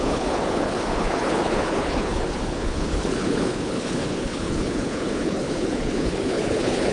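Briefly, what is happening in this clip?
Rough surf breaking on a sandy beach.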